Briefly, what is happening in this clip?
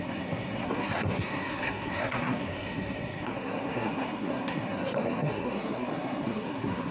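JCB backhoe loader's diesel engine running steadily as the backhoe bucket works earth in a trench, with several sharp knocks and clanks from the bucket and arm.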